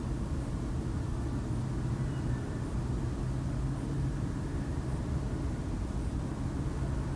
A quiet June afternoon rest stop on the walking track on Urumau reserve. The sounds of the port town rise up, dogs barking, a whooping child, a screech of a tyre.